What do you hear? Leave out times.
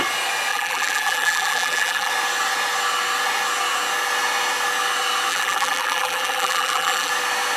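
Handheld electric heat gun running steadily, its fan giving a whine with a few steady tones, as it softens a PVC sword handle for flattening.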